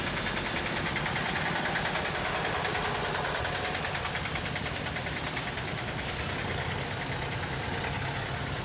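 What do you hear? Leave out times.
Engines of several old tractors running as they drive slowly past one after another, a steady engine drone.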